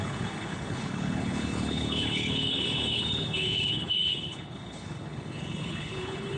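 Steady road traffic, with a vehicle horn sounding in three blasts between about two and four and a half seconds in, then cutting off sharply.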